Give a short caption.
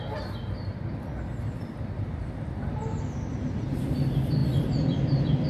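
Manchester Metrolink tram running on the bridge beside the river.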